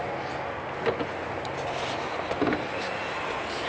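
Steady outdoor background noise with a few faint knocks, one about a second in and a couple more past the middle.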